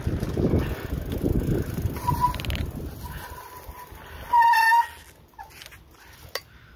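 Wind rumbling on the microphone while the bicycle is ridden, then bicycle brakes squealing in one steady high tone, faint at first and loudest for about half a second around four and a half seconds in as the bike comes to a stop. Two sharp clicks follow.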